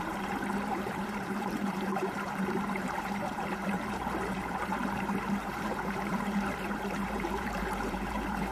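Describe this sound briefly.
Recording of a small upland stream (a burn) running and gurgling steadily.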